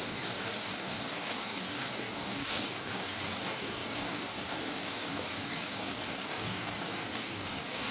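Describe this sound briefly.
Potato curry simmering in a pan on the stove: a steady low sizzling hiss.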